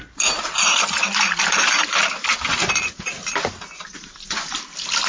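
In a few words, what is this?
water splashing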